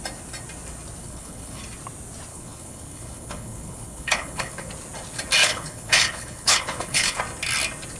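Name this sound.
ratchet wrench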